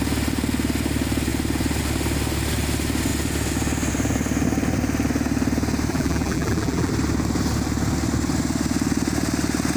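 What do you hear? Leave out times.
Tractor-driven threshing machine running steadily under load, its drum and fans driven from the tractor's diesel engine while crop is fed in and threshed grain pours out.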